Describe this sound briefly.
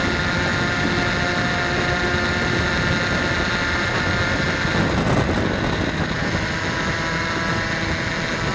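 Suzuki RGV250 two-stroke V-twin racing engine at full throttle.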